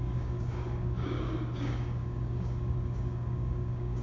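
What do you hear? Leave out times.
A steady low hum, with a few short, breathy exhalations of someone breathing hard from exertion.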